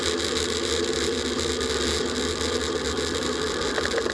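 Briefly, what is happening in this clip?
Steady, loud rush of wind and road noise on a bicycle-mounted camera's microphone while riding at race speed, heaviest in the low end.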